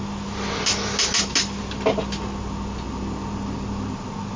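Sharp clicks and light taps of small tools or test gear being handled, about six of them clustered over a second and a half, over a steady low electrical hum.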